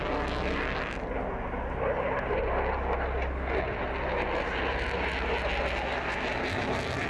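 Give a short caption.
Lockheed Martin F-22 Raptor's twin F119 afterburning turbofans as the jet manoeuvres overhead: steady jet engine noise.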